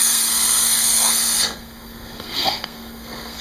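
A person making a long, steady "psssst" hiss through the lips for about two seconds, the cue sound used to prompt a baby held over a toilet to pee. It cuts off sharply about one and a half seconds in.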